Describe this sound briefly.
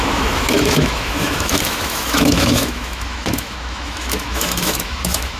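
Street traffic noise.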